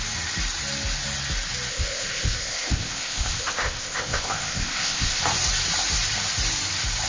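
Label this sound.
stir-frying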